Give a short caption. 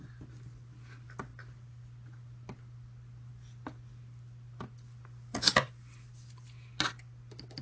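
Scattered light clicks and knocks from small tools and wires being handled on a workbench during soldering.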